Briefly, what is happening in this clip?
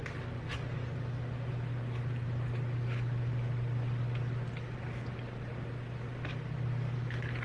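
Potato halves being set and pressed into a disposable aluminium foil pan, with scattered small clicks and crinkles of the foil, over a steady low hum.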